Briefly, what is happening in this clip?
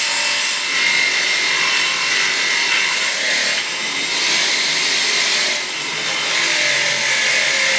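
Bench grinder running, with a rusty brake master cylinder body and small steel parts pressed against its spinning wheel to clean off rust and deposits: a loud grinding hiss over a steady high whine.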